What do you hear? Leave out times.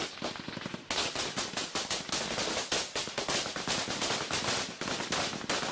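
Small-arms gunfire in a firefight: rapid automatic fire with shots packed into dense, overlapping bursts.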